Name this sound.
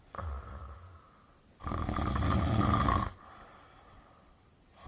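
dog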